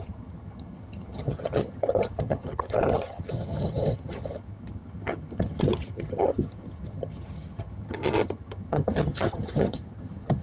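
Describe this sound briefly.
Hand-stitching thread being drawn through the stitch holes of an Air Jordan 1's rubber cupsole: a series of short, irregular rasping pulls and light clicks.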